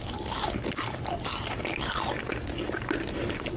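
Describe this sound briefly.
Biting into and chewing a macaron, with a dense run of crisp crunches and wet chewing sounds.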